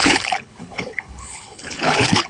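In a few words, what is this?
waves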